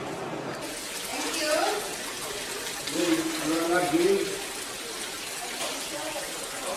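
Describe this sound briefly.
Steady rush of running water, with people talking at intervals over it.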